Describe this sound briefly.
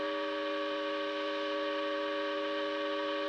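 Diesel locomotive's multi-chime air horn sounding a chord in long and short blasts.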